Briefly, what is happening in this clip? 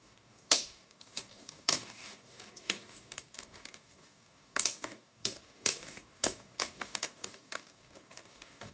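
Plastic screen bezel of a Lenovo ThinkPad T470s being pried off by fingernail, snapping loose from the lid in a series of sharp clicks and snaps.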